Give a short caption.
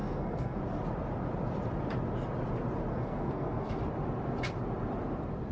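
Steady roar of cabin noise inside an Airbus A350 in flight, from its Rolls-Royce Trent XWB engines and the airflow.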